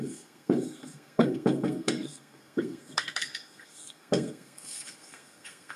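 Dry-erase marker drawing lines on a whiteboard: a series of short, faint strokes and taps, which stop about four and a half seconds in.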